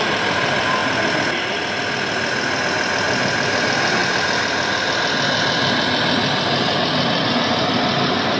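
Diesel engine sound running at idle from the sound module of a radio-controlled scale semi truck, over the steady din of a busy exhibition hall.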